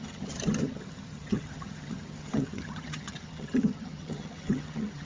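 Water slapping against the side of a bass boat in short, sharp knocks, about one a second, seven in all, with a low rumble under the first few.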